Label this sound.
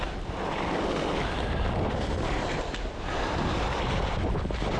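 skis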